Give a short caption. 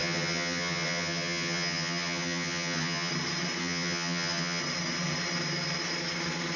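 X8 coaxial octocopter's eight electric motors and propellers running steadily in flight: a constant drone with a high-pitched motor whine, heard up close from the camera mounted on the craft.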